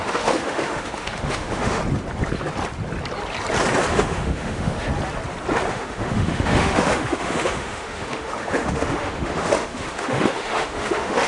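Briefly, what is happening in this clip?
Wind buffeting the camcorder's microphone in irregular gusts, over small waves lapping in shallow sea water.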